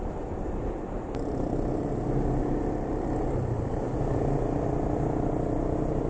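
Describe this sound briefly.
Honda Winner 150 motorcycle's single-cylinder engine running steadily while the bike is ridden, with a dense road and wind rumble underneath.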